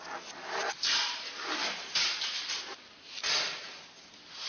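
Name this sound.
adhesive tape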